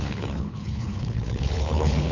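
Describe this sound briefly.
Engines of several compact demolition derby cars idling and revving, their pitch swinging up and down again and again over a steady low rumble, with occasional sharp knocks.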